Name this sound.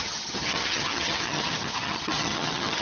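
packing peanuts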